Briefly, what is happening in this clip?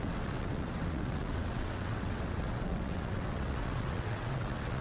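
Single-engine light aircraft in flight, heard from a camera mounted under the wing: a steady engine and propeller drone mixed with wind rush.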